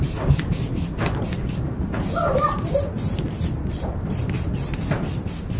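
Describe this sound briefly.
Aerosol spray can spraying onto plywood in a long series of short hissing bursts.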